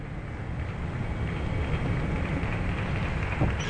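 Arena crowd and hall noise between points, a steady wash of sound that grows gradually louder.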